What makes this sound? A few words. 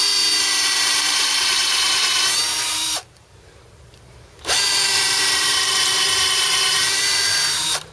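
power drill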